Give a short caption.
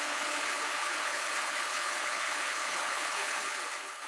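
Firewood saw-splitter running with its band saw cutting through a log. The machine noise is steady.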